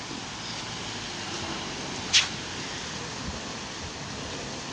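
Steady rush of water from a cascade fountain pouring over stone steps into a pool. A brief sharp high sound cuts through it a little past two seconds in.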